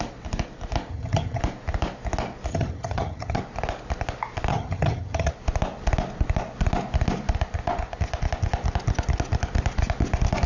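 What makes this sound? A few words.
finger tapping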